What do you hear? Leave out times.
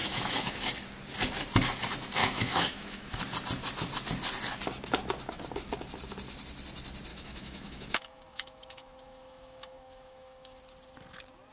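Green scouring pad scrubbing a wet toy Jeep part with quick back-and-forth strokes, in spells broken by short pauses.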